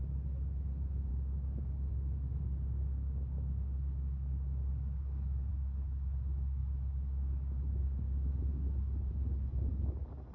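A ferry's engine gives a steady low drone under a rushing haze, dipping briefly in level near the end.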